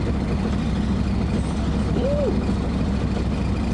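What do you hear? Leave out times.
Bus engine and radiator cooling fan heard from inside the saloon while the bus drives.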